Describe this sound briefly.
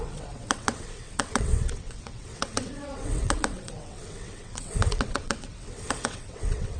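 Plastic keypad buttons of a Maxcom MM471 feature phone clicking as they are pressed.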